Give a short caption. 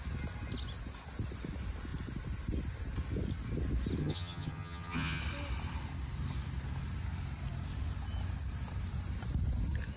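Steady high-pitched chirring of an insect chorus.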